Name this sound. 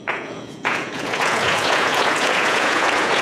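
audience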